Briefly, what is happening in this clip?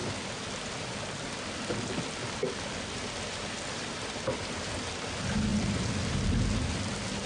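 Heavy rain pouring down on a sailboat as a steady hiss.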